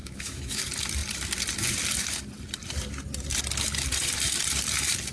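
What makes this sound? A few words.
paper wrapper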